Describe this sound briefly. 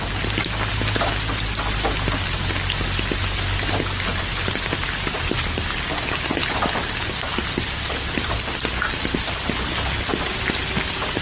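Steady rain, with many individual drops striking close by as distinct ticks over an even hiss.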